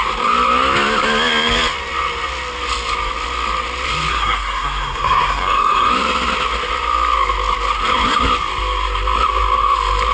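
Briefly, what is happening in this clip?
Dirt bike engine heard from on board, revving up and falling back again and again as the bike is ridden over a rough trail, with occasional knocks from the bumps.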